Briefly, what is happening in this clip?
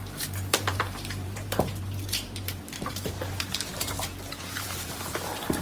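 Crocodiles crunching snail shells: scattered sharp cracks and clicks.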